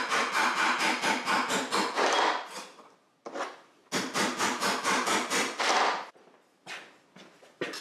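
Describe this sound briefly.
Hammer tapping on sheet steel, shaping a repair patch for a rotted exhaust silencer.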